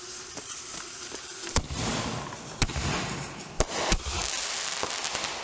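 Consumer fireworks going off close by. Four loud bangs, about a second apart, rise over a rushing hiss and crackle that starts about two seconds in. A quicker run of sharper cracks follows near the end.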